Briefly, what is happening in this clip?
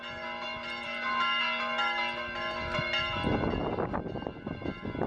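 Church bells ringing across a town, several bells sounding together with long sustained ringing tones that fade in after a brief silence.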